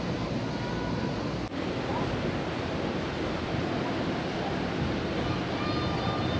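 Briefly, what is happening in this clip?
Steady rush of sea water and wind beside the ferry Ogasawara Maru under way, with wind buffeting the microphone.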